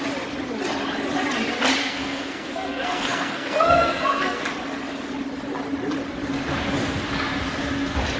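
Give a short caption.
Ice hockey rink sound during play: skate blades scraping the ice and sharp clacks of sticks on the puck over a steady low hum.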